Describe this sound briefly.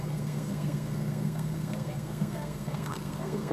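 A horse's hoofbeats on the sand footing of a dressage arena, heard as a few scattered soft strikes, over a steady low hum and faint voices in the background.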